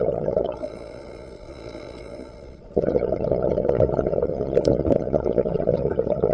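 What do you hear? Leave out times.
Scuba diver breathing through a regulator underwater in a slow, even rhythm.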